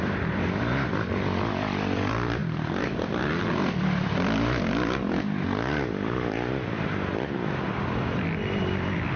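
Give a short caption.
Several racing ATV engines revving up and down together, their pitches rising and falling as the quads accelerate and shift.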